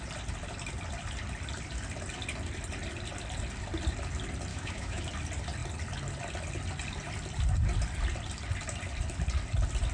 Sound effects > Natural elements and explosions
A recording of water in a drain. Very nice burbling sound.